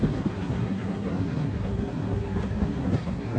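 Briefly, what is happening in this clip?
Railway passenger coaches rolling slowly over jointed track and pointwork, their wheels rumbling with a sharp click now and then, heard from an open carriage window.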